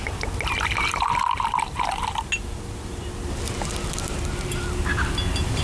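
Whisky poured from a glass bottle into a small tumbler, splashing and glugging for about two and a half seconds, then a few faint clicks. A steady low rumble of wind on the microphone runs underneath.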